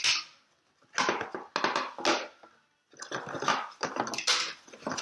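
Cardboard game box and its insert being handled and crumpled, in several crackling bursts with short quiet gaps between them.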